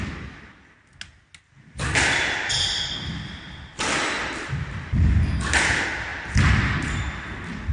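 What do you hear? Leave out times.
Squash rally.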